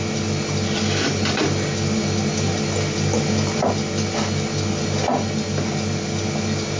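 A metal spoon clinking against a small glass jar of baby food as it is scooped, three short sharp clicks spread over several seconds, over a steady low hum.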